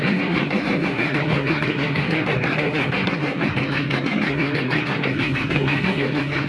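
Children's amusement-park track ride running, heard from on board: a steady low mechanical hum with a continuous rattle of the cars on the rails.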